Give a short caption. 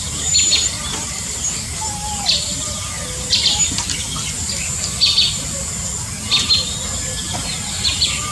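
Birds chirping and calling: scattered short high chirps.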